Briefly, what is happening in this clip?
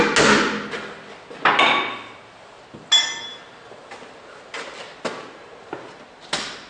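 Metal knocking and clanking on a lathe setup as parts and tools are handled.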